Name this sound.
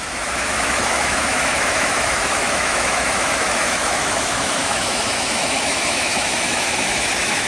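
waterfall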